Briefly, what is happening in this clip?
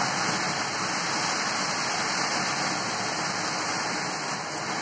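Heavy rain pouring down in a steady, dense hiss during a storm, swelling louder now and then.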